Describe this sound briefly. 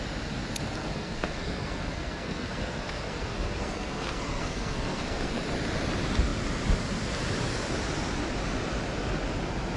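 Steady rushing noise of wind on the microphone and bicycle tyres rolling on a paved path during a ride.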